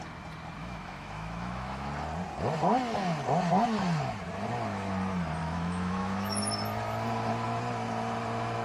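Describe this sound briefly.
Yamaha R6's 600 cc inline-four engine under way.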